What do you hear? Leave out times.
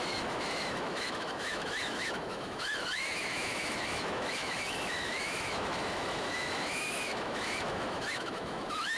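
Onboard sound of a modified-class electric RC short course truck racing on dirt: a loud whine from the motor and drivetrain rising and falling again and again as it speeds up and slows for the turns, over a steady rush of wind and tyre noise.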